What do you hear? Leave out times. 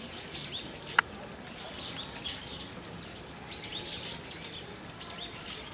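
Many small birds chirping in a busy, continuous chorus of short, high, overlapping calls.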